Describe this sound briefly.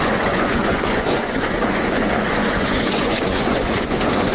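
A vehicle on the move.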